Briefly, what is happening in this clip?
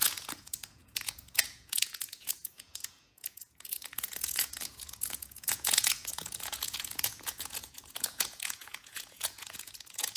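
Foil wrapper of a Pokémon TCG booster pack crinkling and tearing as it is torn open and peeled apart by hand: a dense run of sharp crackles with a few short pauses.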